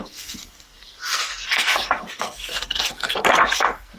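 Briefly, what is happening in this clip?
Pages of a softcover photography book being turned by hand, one after another.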